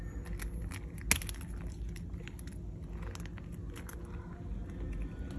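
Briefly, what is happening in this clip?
A steel Reverso-style folding clasp and leather watch strap being handled: soft rubbing of the leather with scattered small metal clicks.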